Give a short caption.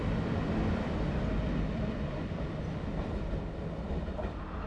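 Indian Railways diesel locomotive passing close on the rails, its engine running with a deep rumble.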